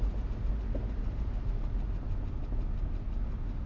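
Steady low rumble of engine and road noise heard from inside the cabin of an older car cruising along.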